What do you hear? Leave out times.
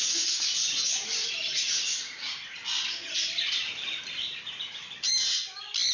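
Sun conures screeching.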